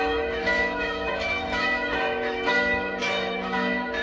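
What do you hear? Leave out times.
Full peal of four post-war Oberascher church bells tuned g', b', d'', e'', ringing together in a steady, continuous stream of overlapping strikes. The bells are out of tune with one another.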